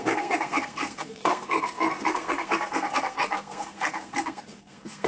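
Scissors snipping through blouse lining cloth: a faint, quick run of short cuts, several a second, with a brief pause near the end.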